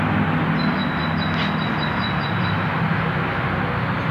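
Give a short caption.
A heavy vehicle's engine running steadily with a low rumble. Birds chirp over it.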